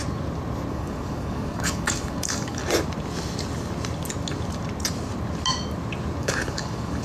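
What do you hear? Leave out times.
Close-miked eating sounds of braised fish tail: scattered wet mouth clicks and smacks of chewing.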